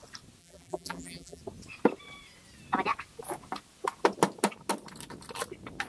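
Sea urchins being cracked open by hand: a quick series of sharp cracks and clicks of breaking shell and spines, coming thickest in the second half.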